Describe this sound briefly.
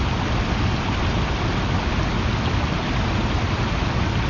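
Steady rush of flowing water, loud and unchanging.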